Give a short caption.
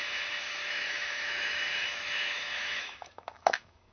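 Heat gun running with a steady blowing rush and a faint whine, warming a racquet's plastic grommet strip to make it pliable.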